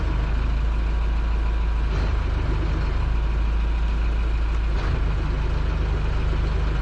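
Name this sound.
boat engine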